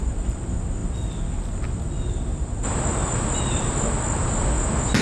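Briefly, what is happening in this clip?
Steady insect chirring in the background.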